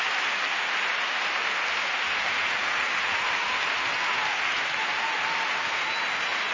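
Audience applauding: a dense, steady sound of many hands clapping.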